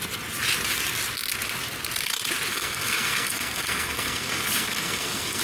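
Green corn husk being pulled back from an ear on the stalk: a rustling, crackling tear of the husk leaves, with two louder crackles about one and two seconds in.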